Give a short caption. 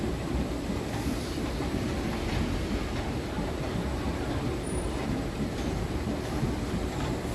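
Kone escalator running steadily, a continuous low mechanical rumble heard from on the moving steps as it carries the rider up.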